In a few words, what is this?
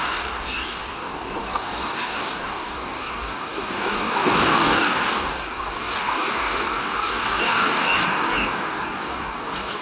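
water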